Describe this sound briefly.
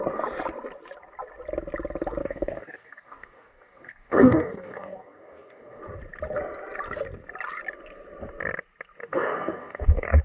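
Muffled water sloshing and gurgling heard through an underwater camera housing, coming in irregular surges.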